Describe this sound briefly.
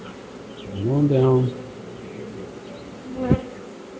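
Honeybees in an open hive giving a steady hum as the colony fans around a newly released virgin queen.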